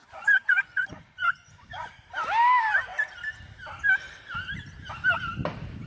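Hunting beagle giving tongue while trailing a rabbit: a run of short, high yelps, with one longer rising-and-falling bay about two and a half seconds in.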